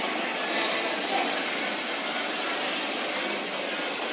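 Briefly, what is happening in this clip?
Airbus H145M military helicopter hovering low and manoeuvring, its rotor and twin turbines giving a loud, steady noise.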